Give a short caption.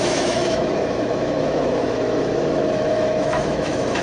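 Band saw cutting through a hardwood block.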